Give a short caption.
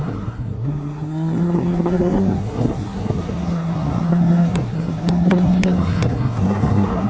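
Honda S2000's four-cylinder engine pulling hard on track with the top down.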